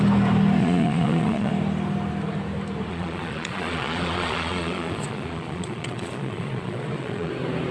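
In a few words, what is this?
vehicle engine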